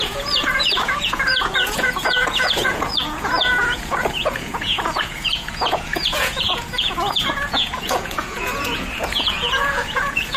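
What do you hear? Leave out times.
Native chickens feeding.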